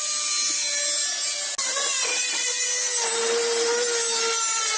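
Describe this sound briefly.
Angle grinder cutting sheet metal.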